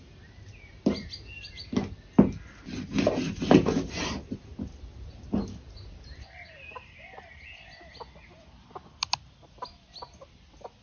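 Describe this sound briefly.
Knife cutting raw chicken on a plastic cutting board, a run of sharp cuts.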